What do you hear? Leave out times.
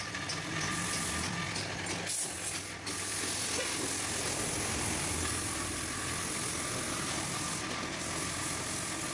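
Air compressor running steadily, with the hiss of a spray-paint gun blowing paint; the hiss breaks off briefly several times.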